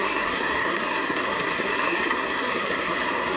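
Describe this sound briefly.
Vintage tractor engines idling together, a steady, unchanging din with no rise or fall.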